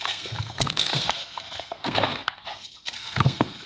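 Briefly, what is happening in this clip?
Hands crushing and crumbling dry sand-and-cement lumps: an irregular run of gritty crunches and crackles as the lumps break and powder falls.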